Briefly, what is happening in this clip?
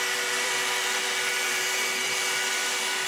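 Router spindle of a homemade CNC machine running at speed while its bit cuts a letter pocket into a wooden board: a loud, steady whine.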